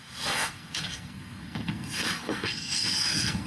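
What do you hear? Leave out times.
Handling noises from a camper-van blackout roller blind's plastic end bracket being fitted and screwed down: a few sharp clicks with scraping and rustling between them, and a screwdriver turning a small screw.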